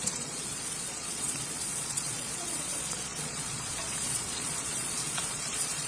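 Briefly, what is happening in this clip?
Hot oil sizzling and crackling as handfuls of batter-coated raw peanuts are dropped in to deep-fry, getting slightly louder as more peanuts go in.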